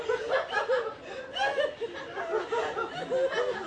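A group of people laughing together, with chuckles and giggles overlapping in short bursts.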